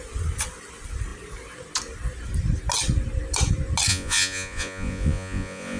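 Metal spoon clinking and scraping against a flower-patterned bowl while scooping up rice and omelette, a series of sharp clinks with most of them in a quick run around the middle.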